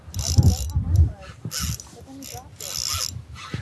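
Spinning reel being worked against a hooked fish pulling on the bent rod, its mechanism sounding in several short spells.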